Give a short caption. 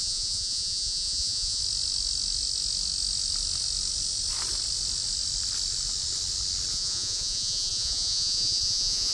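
Outdoor insect chorus, a steady high-pitched buzzing drone that never lets up.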